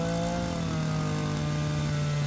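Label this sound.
brush cutter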